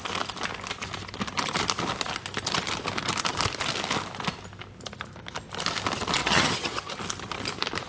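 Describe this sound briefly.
Clear plastic bag full of metal washers and screws being handled, crinkling with many small clicks of the hardware shifting inside.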